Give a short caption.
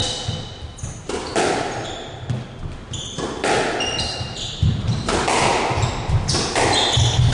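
A squash rally.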